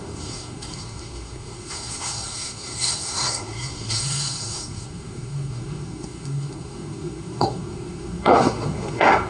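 Cast iron pan lid handled by hand, with a faint rubbing hiss, then set down on a tabletop: a sharp click, then three heavy knocks about half a second apart near the end as it settles, the loudest sounds here.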